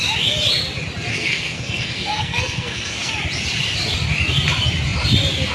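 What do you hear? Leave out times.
Several birds chirping and calling over a steady low rumble.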